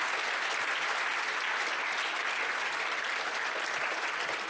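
Audience applauding steadily: a lecture-hall crowd clapping at the end of a talk, easing off slightly near the end.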